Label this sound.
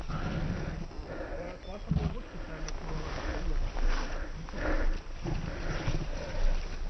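wind noise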